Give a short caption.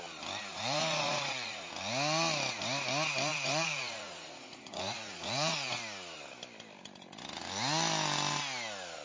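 Husqvarna two-stroke chainsaw cutting up tree limbs. The engine revs up and drops back to idle again and again.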